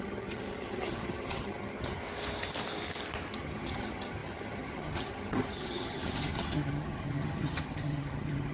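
Plastic comic book bags crinkling and rustling as bagged comics are handled and shifted, with scattered light clicks and one sharper click about five seconds in.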